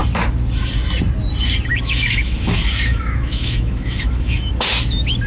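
Small metal hand trowel scraping across fine sand as it smooths the ground, a gritty rasp of repeated strokes with a few sharper scrapes, the loudest about four and a half seconds in.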